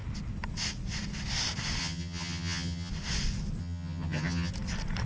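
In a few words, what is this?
sand scraping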